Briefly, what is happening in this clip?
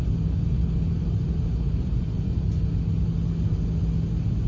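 Steady low roar of an Airbus A380 in flight, heard inside the cabin at a window seat shortly after takeoff: engine and airflow noise with a constant hum underneath.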